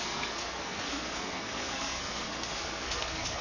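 Heavy rain and wind of a tornado-producing thunderstorm: a steady rushing noise with scattered sharp ticks of rain striking.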